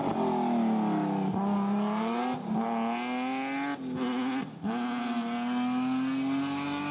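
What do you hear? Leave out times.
A BMW M3 E36 race car's engine revving hard. It climbs in pitch through each gear and drops back at every shift or lift, over and over.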